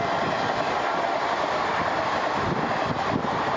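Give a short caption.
An Indian Railways WAP-4 electric locomotive sounding its dual-tone horn as it approaches at speed.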